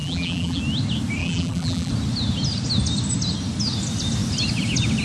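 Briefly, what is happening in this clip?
Small songbirds chirping and twittering in quick clusters of short high notes throughout, over a steady low rumble of wind.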